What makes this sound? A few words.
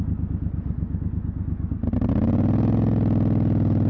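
motorcycle engine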